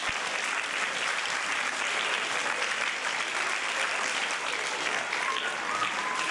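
Audience applauding: a dense, steady clapping from a large crowd.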